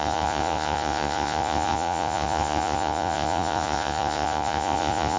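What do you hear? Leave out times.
Brother domestic sewing machine running at high speed while free-motion stitching with a hopping foot.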